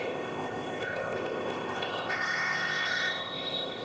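Arena crowd noise with spectators' shouted voices. About two seconds in, a horn-like chord sounds for about a second, and a long, steady, high whistle-like tone follows it and is still sounding at the end.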